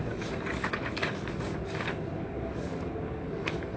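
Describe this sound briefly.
Sheets of paper rustling and crackling as pages are flipped and leafed through a folder, in several short spells over a steady low room hum.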